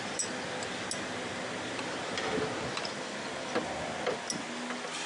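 Irregular sharp metal clicks and taps, about nine in all, as a wrench and the turbo's steel oil supply line knock against the turbocharger while the line is fitted, over a steady background hiss.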